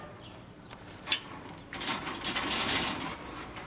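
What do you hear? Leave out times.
Steel tie wire being twisted by hand around the crossing bars of a rebar column cage, with scraping and sharp metallic clicks of steel on steel.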